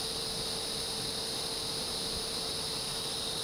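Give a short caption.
Large electric motor driving a water booster pump through a MagnaDrive magnetic coupling.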